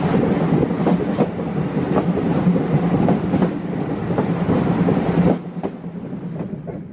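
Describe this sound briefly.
Metre-gauge passenger train running, heard from an open coach window: a steady rumble with wheels clicking over the rail joints.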